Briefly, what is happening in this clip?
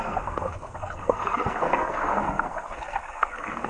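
Muffled water sound heard from a camera held under the sea surface while swimming.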